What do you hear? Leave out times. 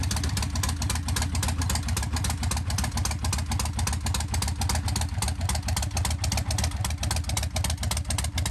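Yamaha Road Star's air-cooled V-twin engine idling steadily, a fast, even run of low exhaust pulses. The bike is running well after repair work that included reinstalling its carburetor.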